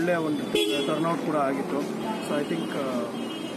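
A man speaking into interview microphones, with a sharp click about half a second in and faint steady high tones from traffic in the background.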